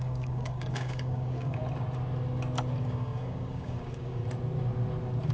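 Light, irregular clicks and taps of plastic Lego pieces being handled, over a steady low hum.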